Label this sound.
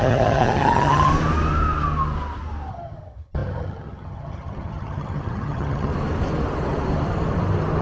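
siren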